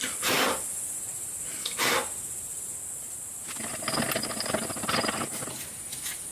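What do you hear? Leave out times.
Milling machine with an indexable face mill taking a facing cut across a clamped metal plate.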